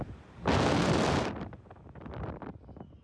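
Wind blasting across the onboard microphone of a Slingshot reverse-bungee ride capsule as it is launched. A loud rush comes about half a second in and lasts under a second, with lower gusty buffeting around it.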